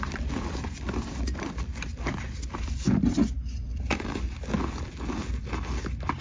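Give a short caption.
Powdered gym chalk mixed with charcoal being squeezed and crumbled by hand, a dense crunchy crackling of grains and small lumps with brief pauses between handfuls.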